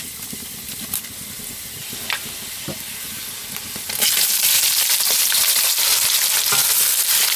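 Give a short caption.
Sliced onions and spices frying in hot oil in a steel wok over a wood fire, stirred with a spoon.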